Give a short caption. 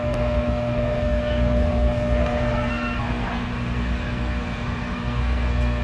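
Steady machine hum: a low drone with a few constant tones above it, unchanging throughout.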